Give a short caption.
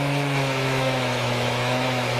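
Two-stroke chainsaw in a homemade portable chainsaw mill, ripping a log lengthwise at high revs, its pitch rising and falling as the load of the cut changes, with two deeper dips.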